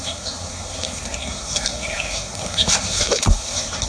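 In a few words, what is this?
bird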